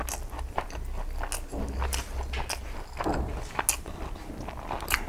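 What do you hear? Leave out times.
Close-miked chewing of mouthfuls of rice and curry eaten by hand: frequent wet clicks and smacks, over a steady low hum.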